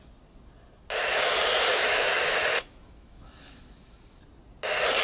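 Technisonic TiL 91-DE airband AM transceiver's loudspeaker hissing with static twice: the squelch opens on a received signal for under two seconds about a second in, then opens again near the end. Each burst starts and cuts off abruptly.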